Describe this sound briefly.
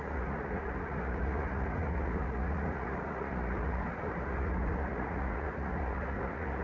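Steady low rumbling background noise that wavers in level, with no distinct clicks or tones.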